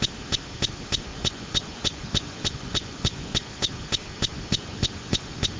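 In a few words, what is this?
ticking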